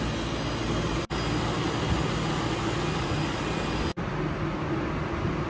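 Electric machine polisher running steadily with a foam pad, buffing a car's painted bonnet with fine finishing compound. Its steady hum breaks off for an instant twice.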